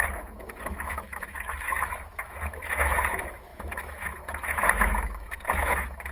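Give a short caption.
Kayak paddling.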